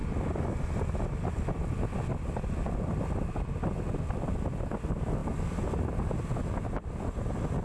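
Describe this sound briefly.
Motorbike engine running as the bike rides along a road, with wind rushing over the microphone.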